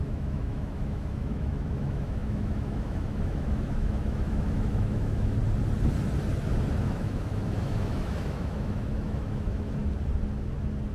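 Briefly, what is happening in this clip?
Heavy surf breaking and washing in a rough sea, with wind rumbling on the microphone.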